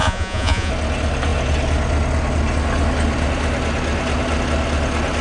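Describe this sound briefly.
Pickup truck engine idling steadily.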